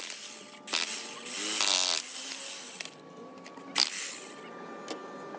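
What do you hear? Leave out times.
Electric jackhammer running in short spells, its chisel pounding into rubble.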